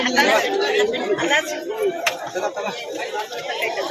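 Several people talking at once: overlapping chatter from a small crowd, with one brief sharp click a little over two seconds in.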